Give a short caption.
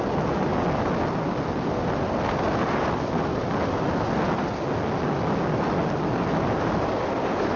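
Motorcycle riding at speed.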